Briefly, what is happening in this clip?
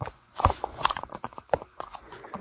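Irregular plastic clicks, taps and rubbing from a transforming toy robot figure being handled and its parts moved, coming in scattered clusters with short pauses between them.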